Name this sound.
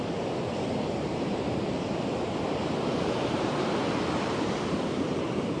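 ocean waves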